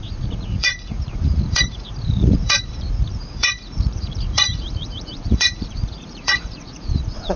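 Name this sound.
hammer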